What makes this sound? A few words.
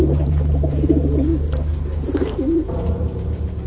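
pigeon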